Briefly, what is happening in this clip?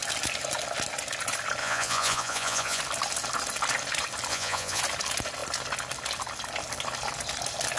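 An egg frying in hot oil in an aluminium wok: dense sizzling and popping right after it goes in, easing over time to a lighter crackle.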